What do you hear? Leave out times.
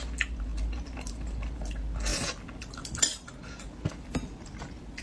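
Eating with utensils: many small clinks and taps of cutlery against a bowl or plate.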